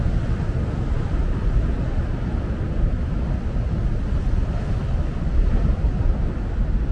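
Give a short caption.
Waves breaking on a beach with strong wind buffeting the microphone in low rumbling gusts.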